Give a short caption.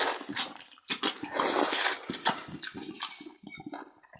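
People chewing and biting roast pork eaten by hand, heard close to the microphone: irregular wet mouth sounds with small crunches, coming in quick uneven bursts.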